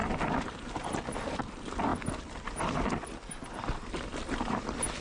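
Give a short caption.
Mountain bike riding down a dirt forest trail, heard from a rider-mounted camera: tyres running over loose dirt with constant rattling and knocking from the bike, and wind rumbling on the microphone.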